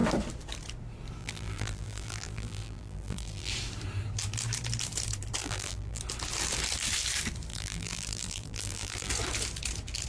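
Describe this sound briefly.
Plastic wrap and foil trading-card pack wrappers crinkling and tearing as a hobby box of baseball cards is unwrapped and its packs are handled and ripped open. Sharp taps and clicks from handling the cardboard box come through the first part.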